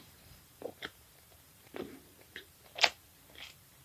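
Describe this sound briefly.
A person chewing a piece of teriyaki beef steak snack close to the microphone.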